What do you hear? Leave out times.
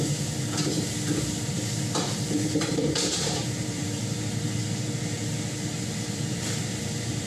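Metal spatula scraping and clattering against a steel wok while food sizzles, over a steady hum.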